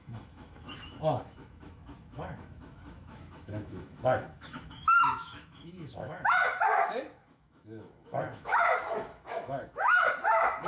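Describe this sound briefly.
Belgian Malinois barking in several bouts of short, loud barks.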